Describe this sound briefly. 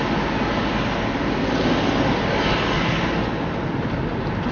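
Road traffic: a steady rumble of vehicles, with several passing cars swelling and fading one after another.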